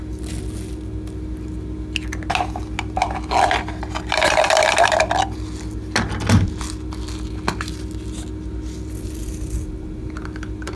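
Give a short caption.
Small plastic slime and glitter containers being handled: scattered clicks and taps of plastic lids and pots.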